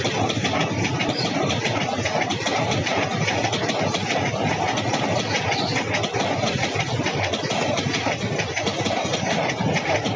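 Passenger coaches of an Indian Railways express train rolling past: a loud, steady rumble and rapid clatter of steel wheels on the rails.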